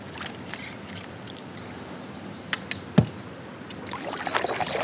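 Kayak paddle work: a few light clicks of gear against the hull, one sharp knock a little past halfway, then the paddle dipping and swishing through water, growing louder near the end.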